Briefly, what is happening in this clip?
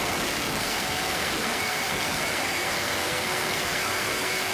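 Engine and wind noise of a small micro-d race car heard from an onboard camera, loud and distorted, with a steady drone through the whole lap section.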